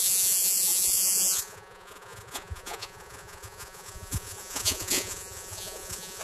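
Pressure cooker venting steam: a loud, steady hiss that cuts off abruptly about a second in, followed by a few faint clicks and knocks.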